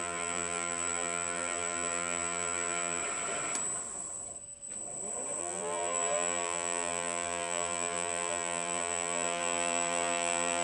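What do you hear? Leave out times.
Metal lathe driven by a variable-frequency drive, single-point threading with the half nut left engaged.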